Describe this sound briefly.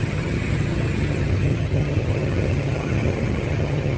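Traffic in heavy rain: a steady hiss of rain and tyres on wet asphalt over a low engine hum.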